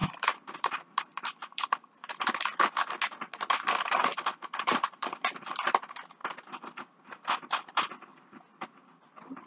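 Plastic bag of shredded mozzarella being handled and opened: a dense run of crinkles and crackles of the plastic, thinning out in the last few seconds.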